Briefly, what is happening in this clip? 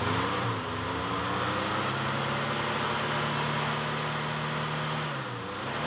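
A long-dormant carburetted car engine under the floor runs on jump-started batteries and is revved up and down over and over, with several quick blips of the throttle.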